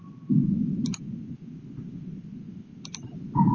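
Computer mouse clicks: a quick double click about a second in and a short cluster of clicks about three seconds in. A brief low rustle comes just before the first clicks.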